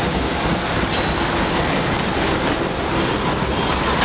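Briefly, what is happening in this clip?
Trams running on street track: steady rolling and rail noise from passing tramcars, including a modern yellow tram close by and the red four-axle heritage car 602 rebuilt from a 1925 Oerlikon series.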